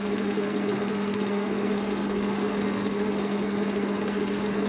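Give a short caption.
Film projector running: a steady motor hum with an even mechanical whirr.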